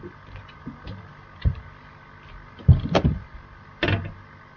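A few scattered knocks and clicks, loudest in a quick cluster about two and a half seconds in, with another about a second later.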